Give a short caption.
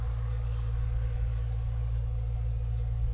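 John Deere four-cylinder turbodiesel, heard from about a quarter mile away, running steadily under load as it drives a 1200 gpm center-pivot irrigation pump at 40–45 psi. It makes a constant low drone with a steady whine above it.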